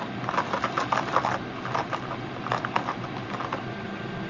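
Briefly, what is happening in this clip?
Small metal parts clicking and rattling in a plastic tub as a hand rummages through them.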